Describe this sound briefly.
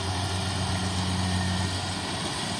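Kubota DC80 Plus rice combine harvester running while cutting rice.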